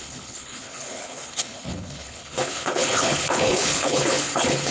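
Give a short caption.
Chopped green beans, tomato and onion frying in oil in an aluminium kadai, sizzling, while a perforated steel ladle stirs them, scraping and clinking against the pan.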